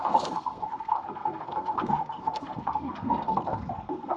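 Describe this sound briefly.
Buzzbait retrieved across the surface, its spinning blade churning and gurgling the water with a rapid, steady clatter.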